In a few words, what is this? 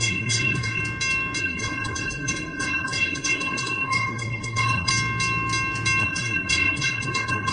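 train, crossing bell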